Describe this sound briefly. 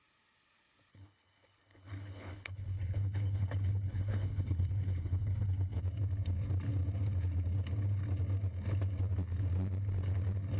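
Loud, steady low rumble of road vibration and tyre noise on wet pavement, picked up through a GoPro camera mounted on a riding bicycle's seat post.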